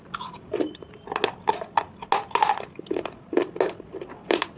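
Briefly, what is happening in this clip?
Sharp, irregular crunches of a person biting and chewing brittle edible slate pencil and clay pieces close to the microphone, coming in quick runs with short pauses between them.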